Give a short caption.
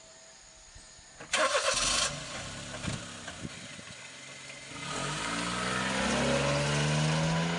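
A Honda Life JB5 kei car's three-cylinder engine is started and the car pulls away, its engine note rising as it accelerates.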